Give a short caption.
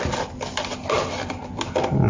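Handling of clear plastic clamshell packaging as a cardboard box is lifted out of it: a handful of sharp plastic and card clicks and taps, irregularly spaced, over quiet room tone.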